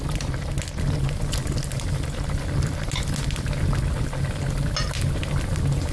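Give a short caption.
Fish and squid curry simmering in a wok, with scattered small pops and a few brief utensil scrapes, over a steady low hum.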